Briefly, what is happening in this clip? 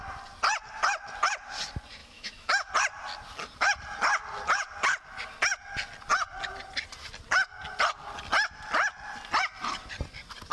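Small Jack Russell-type terrier barking in play.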